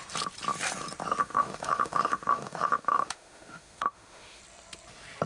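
Rapid, rhythmic scraping and cutting strokes of food being prepared by hand, fading out after about three seconds, followed by a single sharp knock about four seconds in.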